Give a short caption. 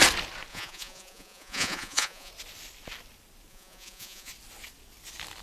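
Clumps of baking soda crunching and crumbling as they are squeezed in the palms. There are several louder crunches.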